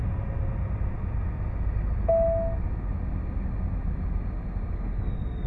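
Semi-truck engine and road noise heard inside the cab, a steady low rumble as the truck rolls slowly through a weigh-station lane. About one and a half seconds in, a single loud beep sounds for about half a second.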